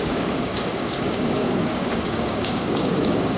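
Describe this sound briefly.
A steady pattering noise like light rain.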